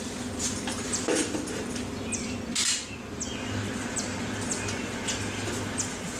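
Clinks and knocks of homebrew gear being handled: hose fittings and a valve at the kettle being set up for sparging, with two sharper knocks about one and two and a half seconds in.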